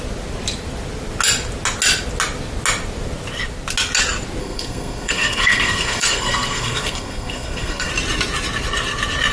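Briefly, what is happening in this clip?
Spoon clinking and scraping against a stainless-steel pot while yogurt starter is stirred into milk.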